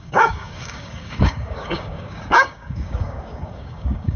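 A dog barking: three sharp barks about a second apart.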